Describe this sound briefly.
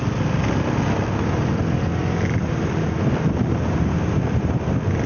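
Road vehicle under way, with a steady mix of engine, tyre and wind noise that grows slowly louder as it picks up speed.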